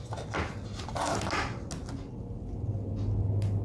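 A few light clicks and rustles from the temperature knob of a T12-X soldering station being turned up, with a faint low hum coming in near the end.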